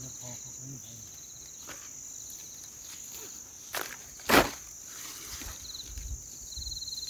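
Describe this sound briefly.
Insects chirring steadily in a continuous high band.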